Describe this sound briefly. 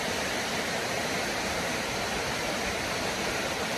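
Waterfalls pouring into a pool.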